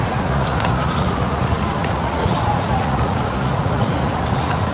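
Insects chirring steadily in the evening woods: a constant high, thin drone, with a short higher chirp about every two seconds, over a low background rumble.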